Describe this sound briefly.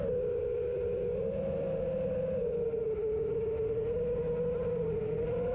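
Multirotor drone's electric motors and propellers whining steadily. The pitch wanders up and down as the throttle changes.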